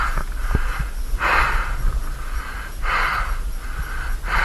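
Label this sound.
breathing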